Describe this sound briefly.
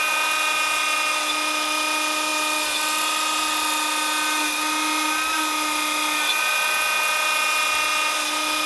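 Fox Alien 65 mm trim router on a CNC machine running at high speed while milling a pocket in MDF: a steady high whine over cutting noise.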